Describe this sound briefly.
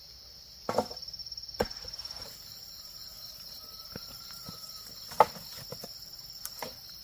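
Insects chirring in a steady, high-pitched drone, with a few scattered sharp knocks or clicks.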